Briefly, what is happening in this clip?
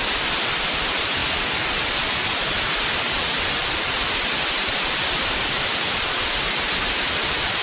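Analog cassette tape hiss, a steady, even hiss that is brightest in the treble, with no change or break.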